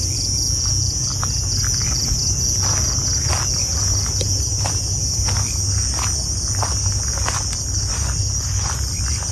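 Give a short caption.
A steady, high-pitched insect chorus shrilling without a break.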